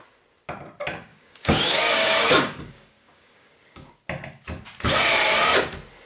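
Cordless drill run in two bursts of about a second each as it drives into a wooden shelf held against the wall. A few short knocks come before each burst.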